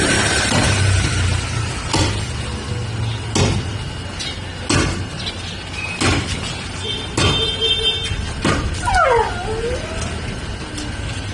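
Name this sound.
digging tool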